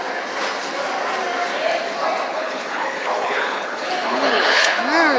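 Indistinct background chatter of voices in a restaurant dining room, with a few short rising-and-falling vocal sounds near the end.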